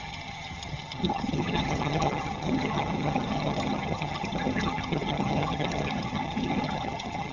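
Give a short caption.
Underwater scuba breathing during a dive.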